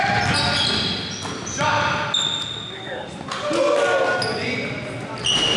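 Pickup basketball game on a hardwood gym floor: the ball bouncing, sneakers squeaking in short high notes, and players calling out, all echoing in the large hall.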